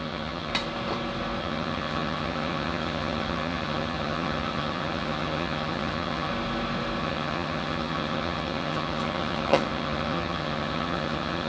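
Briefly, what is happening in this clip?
A small electric fan or motor runs with a steady hum, broken by a few light ticks.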